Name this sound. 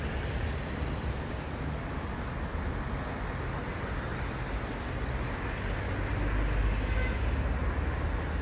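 road traffic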